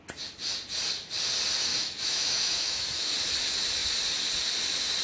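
Shop compressed air at about 90 psi hissing through a makeshift banjo-bolt adapter into a fixed motorcycle brake caliper to blow its pistons out, with air leaking past the improvised seal. A few short puffs come first, then a steady, high hiss from about one and a half seconds in, dipping briefly near the two-second mark.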